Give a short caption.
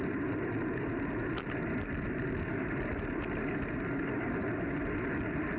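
Steady wind rushing over the microphone of a camera riding on a moving bicycle.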